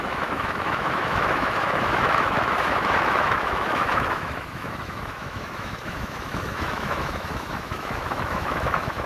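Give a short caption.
Wind rushing over the microphone of a moving vehicle, with road and engine noise underneath.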